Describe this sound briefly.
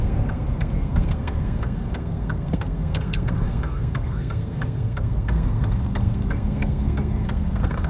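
Car engine and road noise heard inside the cabin while driving at steady speed.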